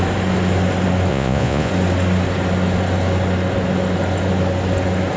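Kubota DC70 rice combine harvester's diesel engine running steadily with a low, even hum as the machine crawls on its tracks through soft mud.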